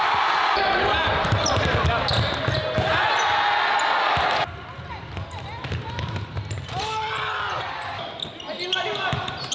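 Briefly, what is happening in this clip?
Live basketball game sound in a school gym, in short edited cuts: a basketball bouncing on the hardwood floor, mixed with voices and crowd noise echoing in the hall.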